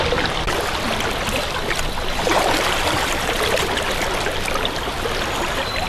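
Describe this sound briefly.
River current running steadily over a shallow riffle.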